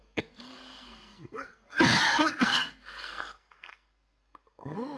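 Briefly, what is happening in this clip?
A man coughing hard in several harsh fits.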